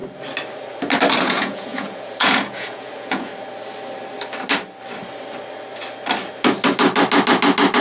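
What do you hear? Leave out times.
Stiff-bristled wooden hand brush swept in quick back-and-forth strokes over a laminate sheet and chipboard CNC bed, clearing away cutting chips.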